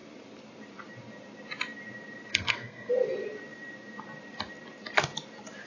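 Computer keyboard keys and mouse buttons clicking now and then as shortcuts are pressed, a handful of separate taps.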